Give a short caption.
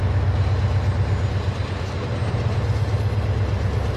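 Montana Rail Link freight train running past.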